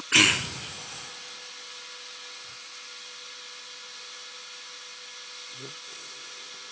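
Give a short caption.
Steady electrical hum on the recording, holding two steady pitches. A few short bursts of noise cut through it.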